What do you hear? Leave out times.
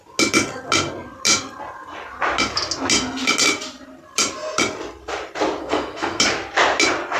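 Popcorn kernels popping in a covered steel kadhai with a glass lid.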